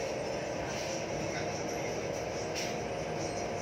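Daewoo BH115H city bus under way, heard from inside: a steady running drone with the whine of its Voith automatic transmission.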